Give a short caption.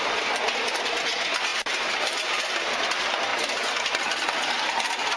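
Steel grinding balls clattering steadily as they roll and knock through a steel cage conveyor and a turning perforated drum, fresh from a skew rolling mill, with factory machinery running underneath.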